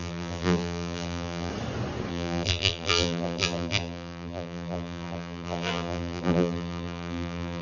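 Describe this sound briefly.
Metal ladle knocking and scraping against a wok and a serving plate as fried rice is dished out: a run of sharp, irregular clinks and knocks over a steady kitchen hum.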